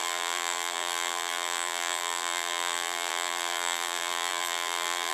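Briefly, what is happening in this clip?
Metal lathe running steadily while a cutting tool turns a naval brass gear blank: a steady cutting noise over the machine's running hum.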